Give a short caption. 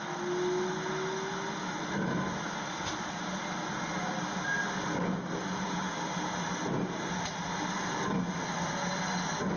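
GWR Modified Hall two-cylinder steam locomotive 'Foremarke Hall' hissing steam while it stands.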